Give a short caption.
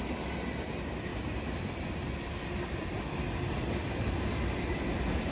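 Freight cars of a Norfolk Southern manifest train, mostly covered hoppers, rolling steadily past. Steel wheels on rail make a continuous rumble, with clacking over the rail joints.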